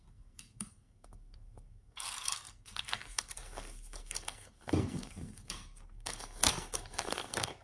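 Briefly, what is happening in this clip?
Thin plastic bags crinkling in bursts with quiet gaps between, as slime add-ins are handled.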